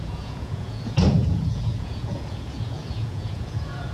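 One sharp knock about a second in, the loudest sound, with a short ring after it, over a low background with faint high chirps.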